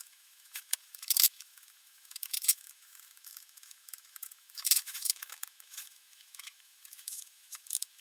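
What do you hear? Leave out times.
Hands working on a Hagström 26 tube amplifier's metal chassis and wiring: irregular clicks, taps and light rattles, with a few sharper clicks standing out.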